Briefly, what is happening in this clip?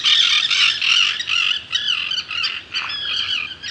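Common terns calling at a breeding colony: many high calls overlapping.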